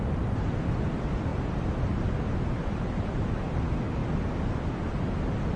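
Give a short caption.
Steady white noise played as a tinnitus-masking sound: an even, unchanging hiss with its weight in the low end, so it sounds deep rather than sharp.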